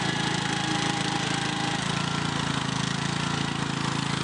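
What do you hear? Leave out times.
Huskee riding lawn mower's engine running steadily while its rear wheels spin in deep mud, the mower stuck.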